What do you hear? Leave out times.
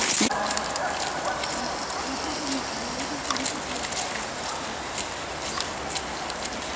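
Footsteps of people and dogs on a wet gravel forest track: a scattering of short, light crunching ticks over a low steady background.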